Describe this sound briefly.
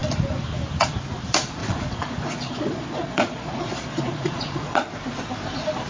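Cleaver chopping raw chicken on a wooden chopping board.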